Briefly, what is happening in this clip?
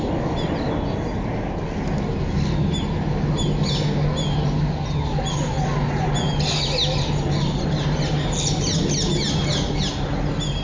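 Birds chirping and calling.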